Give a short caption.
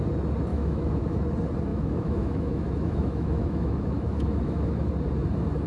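Steady cabin noise inside an Airbus A320 in cruise: a constant low roar of the engines and the airflow over the fuselage.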